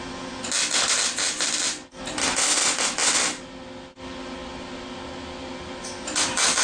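Craftsman 120-volt MIG welder arc crackling in three bursts as tack welds go onto 18-gauge sheet steel: two of about a second and a half, then a short one near the end. A steady low hum runs between the bursts.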